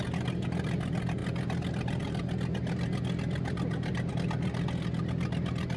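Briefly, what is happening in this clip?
Motorboat engine running at a steady cruising speed, a constant low drone with the rush of water and wind over the hull.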